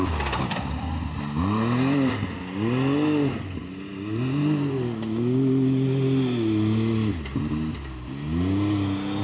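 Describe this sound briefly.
Can-Am Maverick X3 side-by-side's turbocharged three-cylinder engine being driven hard on sand.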